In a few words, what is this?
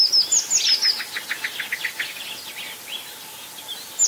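songbird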